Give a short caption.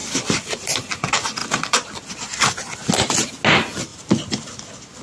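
Canvas webbing belt and canvas pistol holster being handled and fitted together: fabric rustling and scraping with scattered light knocks.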